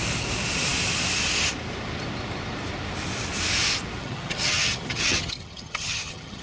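Push broom sweeping crash debris (shards of glass and plastic) across asphalt: a long scraping stroke at the start, then several shorter ones, over a steady low rumble.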